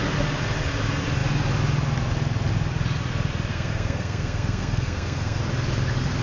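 A steady low engine rumble with no clear changes.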